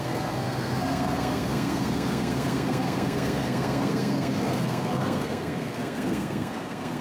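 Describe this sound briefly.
Sanitation salt spreader truck running steadily while plowing snow, heard from inside the cab as a constant low drone.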